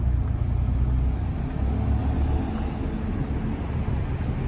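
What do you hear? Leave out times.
Road traffic.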